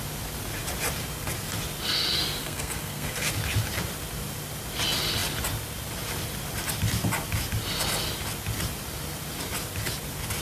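Pen writing on paper: faint scratching strokes in short runs a few seconds apart, with light ticks of the tip between them.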